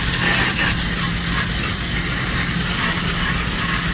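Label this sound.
hose spray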